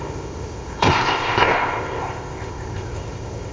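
Gun-salute volley: one sharp, loud gunshot crack a little over half a second in, then a smaller second crack about half a second later, trailing off in an echo.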